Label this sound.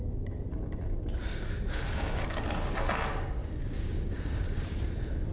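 keys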